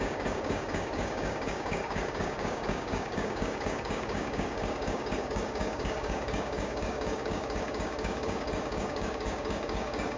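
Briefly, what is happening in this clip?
Hanomag R16 tractor's diesel engine running with a steady, rapid knocking beat. The engine has been rebuilt with new pistons, liners and bearings and an overhauled injection pump, and it runs well.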